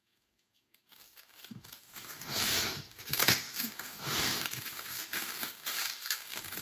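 Packing tape being peeled off a plastic storage tote's lid and crumpled into a ball in the hands: crinkling and tearing that starts about half a second in and keeps going.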